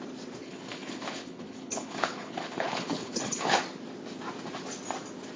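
Puppies clambering on the fabric and mesh walls of a pop-up playpen: scratching and rustling, busiest from about one and a half to three and a half seconds in, over a faint steady hum.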